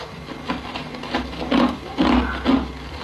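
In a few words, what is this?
ice chewing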